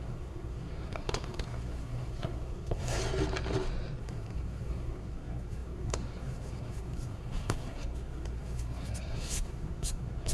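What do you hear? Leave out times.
Dyed reformed gym chalk crushed and crumbled by hand into a heap of chalk powder.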